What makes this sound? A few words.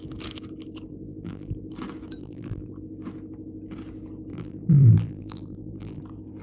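chewing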